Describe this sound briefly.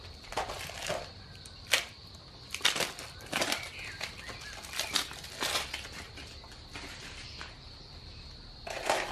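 Plastic wrapping on new motorcycle tyres crinkling and rustling in irregular bursts as the tyres are handled, over a steady high-pitched hiss.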